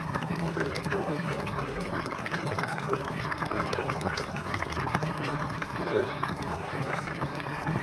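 A large aluminium pot of chicken biriyani (basmati rice and chicken in spiced liquid) at a hard boil: a dense, steady bubbling and popping.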